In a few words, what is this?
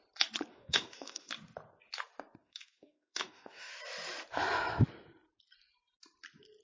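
chewing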